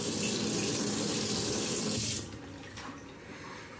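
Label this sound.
steam cleaner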